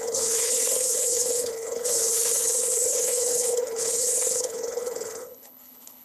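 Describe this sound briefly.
Airbrush spraying a thinned dark yellow wash as a filter: a hiss that stops and starts several times as the trigger is worked, over a steady hum.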